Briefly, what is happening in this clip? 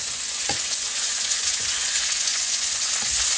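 Boneless pork chops sizzling steadily in oil in a nonstick frying pan, with a couple of light knocks from the spatula as the chops are turned over.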